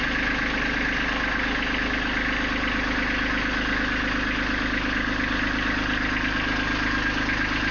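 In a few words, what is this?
tractor engine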